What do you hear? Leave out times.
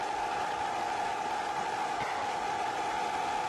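Marching snare drum played solo with sticks: dense rolls and rapid rudiment patterns with a bright, ringing head tone.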